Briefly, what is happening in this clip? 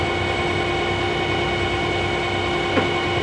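Heavy truck's diesel engine idling with a steady high whine over it. A few faint metallic clicks are heard as hydraulic hose couplings are handled.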